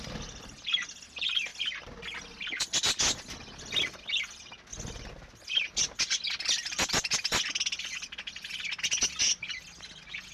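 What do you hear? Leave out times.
A flock of budgerigars chattering, chirping and squawking with many quick overlapping calls.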